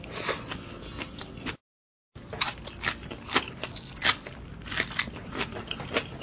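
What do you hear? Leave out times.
Close-miked chewing of a mouthful of rice and fresh raw herbs, with many small crunches and wet mouth clicks.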